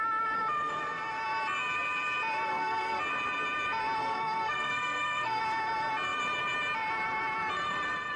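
Emergency-vehicle sirens sounding, a sustained two-tone pattern whose pitch steps up and down between several notes about every half second to second.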